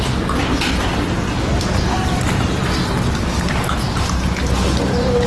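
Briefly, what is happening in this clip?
Two puppies play-fighting, with faint, short growls and yips and the scuffle of paws and snapping mouths. A steady low hum lies underneath.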